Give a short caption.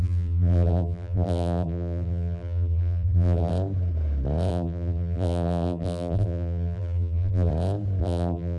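2000 Honda Civic's four-cylinder engine heard through an aftermarket catback exhaust.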